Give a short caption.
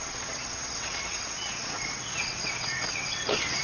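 Steady high-pitched buzz of insects, with a few short chirps.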